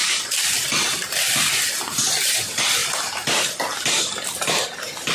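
A bolo (machete) chopping, a run of short, sharp blows at roughly two a second, irregularly spaced.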